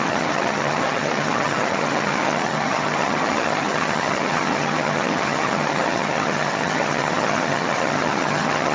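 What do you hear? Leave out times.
Creek water rushing steadily over rocks in shallow rapids.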